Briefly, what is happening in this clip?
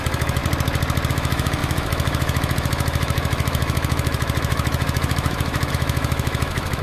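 Old Briggs & Stratton lawnmower engine on a Hayter Harrier 41, running on a swapped-in spare carburettor.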